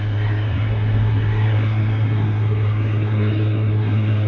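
Massey Ferguson 8130 tractor's diesel engine running flat out under heavy load as it pulls a sled, a loud steady drone with a strong low hum that holds constant.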